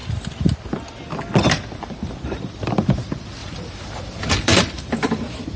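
A few irregular knocks and scuffs, with two louder ones near the middle and about four and a half seconds in.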